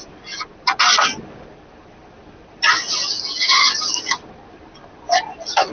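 Soft paper rustling as the pages of an old hardback book are turned: a few short brushes in the first second and a half, a longer rustle from about three to four and a half seconds in, then two light ticks near the end.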